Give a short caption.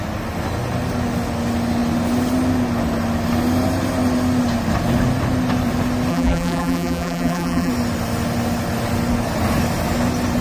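Diesel engine of a large Komatsu hydraulic mining excavator running under load, a steady drone whose pitch rises and dips slightly as the machine works.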